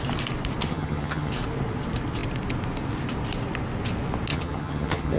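Scattered small clicks and taps of eating utensils against a bowl and plastic takeout containers, irregular and sharp, over a low steady room hum.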